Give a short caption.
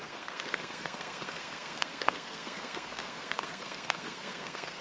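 Steady downpour of rain, with many sharp close drop strikes over the hiss.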